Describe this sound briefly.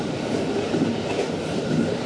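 Running noise of a JR West 223 series 2000 electric train heard from inside the car: a steady rumble of wheels on rail with motor and inverter hum, and a few sharp ticks.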